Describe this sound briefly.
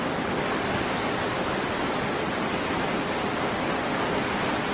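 Steady, even rushing noise with a faint hum underneath and no distinct events.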